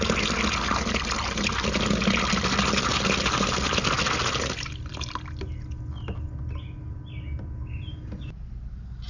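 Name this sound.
water tap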